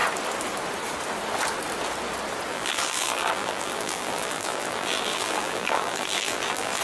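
Steady rain hiss, with a few short, irregular scratches and rustles of pen-and-paper desk work over it, the longest about two and a half seconds in.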